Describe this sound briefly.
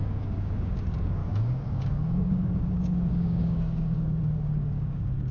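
Car engine heard from inside the cabin while driving, over a steady low rumble of tyre and road noise.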